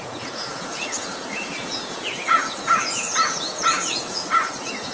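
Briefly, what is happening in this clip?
Crows cawing in three bouts of rapid repeated caws.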